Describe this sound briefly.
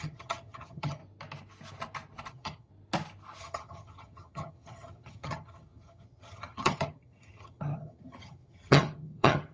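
A long metal screwdriver scraping, rubbing and clicking against the plastic inside a Dyson vacuum cleaner head as it pushes a cleaning cloth around the brush-bar motor housing. The sound is an irregular run of sharp clicks and short scrapes, with a few louder knocks.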